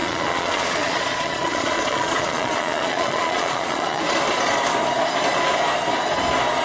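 Handheld electric mixer running steadily, its beaters whirring through chocolate cake batter in a glass bowl.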